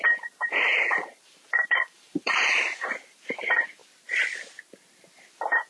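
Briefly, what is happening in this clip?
A person breathing hard through the mouth during dumbbell chest presses.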